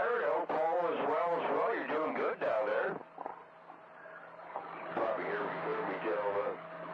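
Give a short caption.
Voices coming through a CB radio receiver, narrow and thin, over a steady low hum and background noise.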